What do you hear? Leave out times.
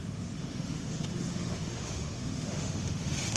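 Steady low outdoor rumble.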